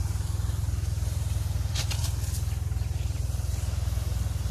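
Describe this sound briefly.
High-pressure spray lance of a tractor-mounted HTP pump sprayer hissing as it throws a fine mist, over the steady low drone of the engine driving the pump.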